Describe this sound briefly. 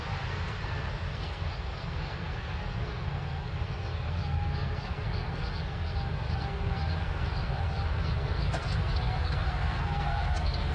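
Boeing 787-8 airliner with Rolls-Royce Trent 1000 engines rolling out on a wet runway after landing.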